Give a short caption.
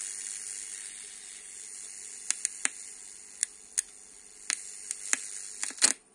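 Loudspeaker of a 1920s regenerative valve radio warming up.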